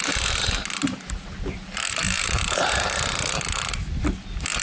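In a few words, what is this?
fishing reel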